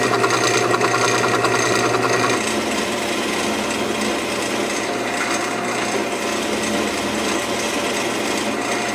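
Drill press motor running steadily while holes are bored in a pine board. The sound shifts slightly about two and a half seconds in and cuts off suddenly near the end.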